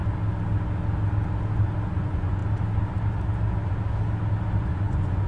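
Steady low rumbling background noise with a faint hum, and a few faint clicks from computer keys partway through.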